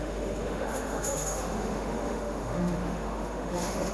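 Hall ambience of a waiting audience: a low, steady background of murmur and shuffling, with a brief sharp sound about a second in.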